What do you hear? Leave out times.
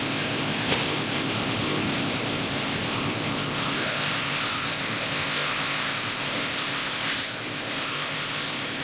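Homemade brass single-cylinder model steam engine with a large flywheel running on compressed air fed through a plastic hose: a steady hiss of air exhausting from the cylinder, with a steady low hum underneath.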